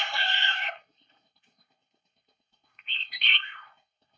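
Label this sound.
rooster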